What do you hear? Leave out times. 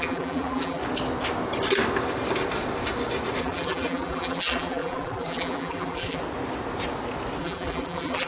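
A screwdriver starting the screws of a 1967 Harley-Davidson Shovelhead's primary cover.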